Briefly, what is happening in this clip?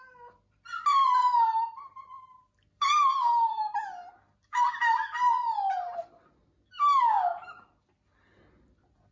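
Small chihuahua howling in a series of about six drawn-out, high-pitched howls, each sliding down in pitch, with short pauses between them.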